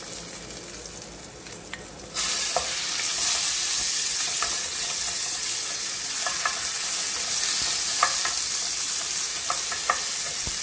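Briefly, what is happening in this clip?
Raw chicken pieces frying in hot oil in a pan.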